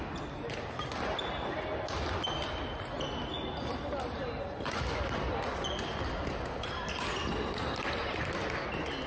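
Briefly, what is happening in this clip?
Badminton rally: sharp cracks of rackets striking the shuttlecock, short high squeaks of shoes on the gym floor, and steady background chatter from people around the courts.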